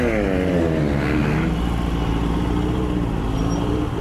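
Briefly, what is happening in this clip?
Motorcycle engine under way.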